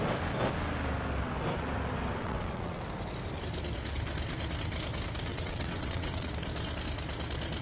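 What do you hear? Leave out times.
Motor vehicle engines.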